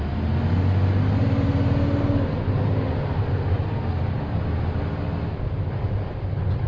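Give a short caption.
Bus diesel engine heard from inside the cabin as the bus is driven through the terminal.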